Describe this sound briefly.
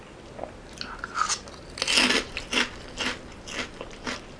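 Close-up chewing and crunching of mouthfuls of spicy green papaya salad, many short crisp clicks with a handful of louder crunches spread through.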